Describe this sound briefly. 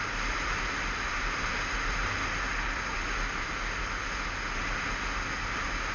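A motorcycle cruising at steady speed: constant wind rush on a helmet-mounted camera's microphone over the engine and road noise, with no change in pace.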